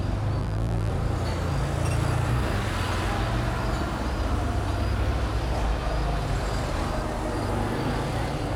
Rue de La Jonquiere, Paris - Le Voltigeur Cafe
Sitting outside the cafe, DR40 resting on an ash tray, with the on-board mics capturing the bustle of people passing.